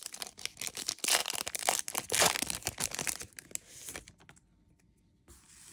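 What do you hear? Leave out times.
Foil wrappers of Topps Chrome trading-card packs being crinkled and torn open by hand.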